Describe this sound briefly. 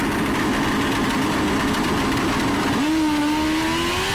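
Turbocharged Suzuki GSX-R1000 drag bike, an inline-four, holding a steady note on the starting line.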